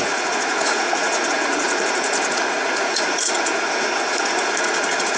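Small clicks and taps of 3D-printed plastic parts and metal posts being handled and fitted together, one sharper click about three seconds in, over a faint steady hiss.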